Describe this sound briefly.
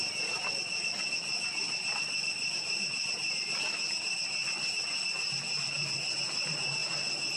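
Steady high-pitched insect drone from the surrounding forest, one unchanging whine with fainter higher tones above it, with a few faint ticks and rustles.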